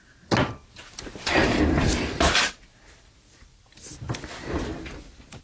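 Handling noise from a metal module being fitted into the receiver's metal chassis: a sharp click a little under half a second in, then about a second of sliding and rattling metal, and softer handling later.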